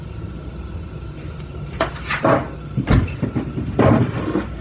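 Spice containers being handled and knocked against the worktop while seasoning: quiet room tone for about two seconds, then a few sharp clatters and rustles, the loudest about two and a half seconds in.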